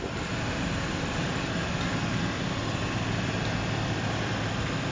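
Merseyrail Class 777 electric train standing at the platform, its onboard equipment giving a steady low hum, with a couple of faint ticks.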